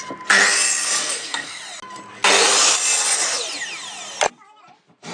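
Benchtop miter saw making two cuts through a wooden board: loud bursts of sawing about half a second in and again about two and a half seconds in, with falling whines as the blade runs down. The second run ends suddenly with a sharp click.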